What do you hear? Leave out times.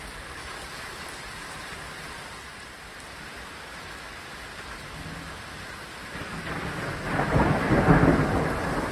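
Steady heavy rain falling.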